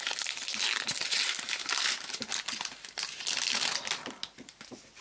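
Foil wrapper of a Pokémon trading card booster pack crinkling and tearing as it is opened. The crackling is dense for the first four seconds or so, then thins out.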